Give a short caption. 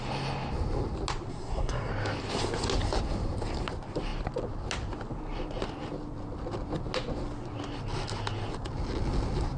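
Padded fabric liner being pressed back into a Shoei RF-1200 full-face helmet by hand: soft rustling of fabric and foam, broken by scattered sharp plastic clicks as the liner's tabs and snaps seat in the shell.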